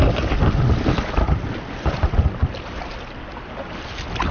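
Wind buffeting the camera microphone in gusts, strongest in the first two to three seconds, over a steady rush of river water.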